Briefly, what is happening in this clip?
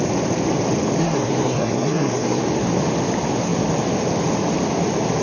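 Waterfall water rushing over and between boulders in a forest stream.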